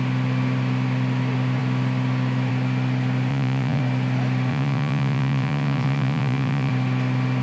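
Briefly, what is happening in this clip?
Steady low electrical hum with a buzzy edge, a constant noise on the recording that the uploader puts down to his computer.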